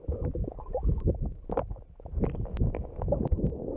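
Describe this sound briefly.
Muffled underwater sound from a camera held under creek water: a low rumble of moving water and bubbles with scattered sharp clicks and knocks.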